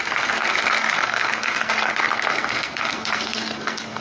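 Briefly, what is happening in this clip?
Audience clapping, dense and steady.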